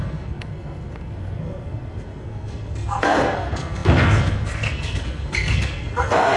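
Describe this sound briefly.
Tennis ball bounced a few times, faintly.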